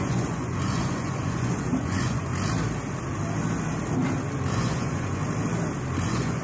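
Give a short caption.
Allis-Chalmers D15 tractor engine running steadily at low speed as the tractor inches along a seesaw balance-beam ramp.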